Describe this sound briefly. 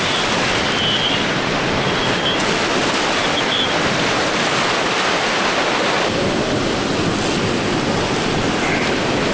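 Steady wash of ocean surf breaking on a coral reef, an even rushing noise.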